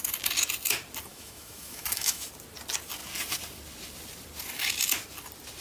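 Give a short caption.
Large steel fabric scissors cutting through thick woolly fleece.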